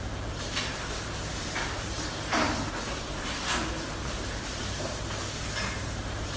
Eichenstraße, Elsdorf, Deutschland - Melkanlage
Klänge der Melkanlage während der Melkzeit. Zu hören sind die Geräusche der durch die Anlage rotierenden Kühe, das Pumpen der Anlage, die Metallgerüste, etc.
Landkreis Rotenburg, Niedersachsen, Deutschland, 20 July 2019